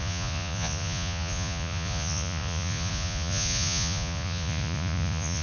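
Outdoor background: a steady low rumble and hiss with a few faint, short high chirps scattered through it, and a brief swell of hiss about three and a half seconds in.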